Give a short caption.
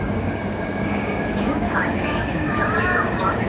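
Interior sound of a New Taipei Metro Circular Line train running.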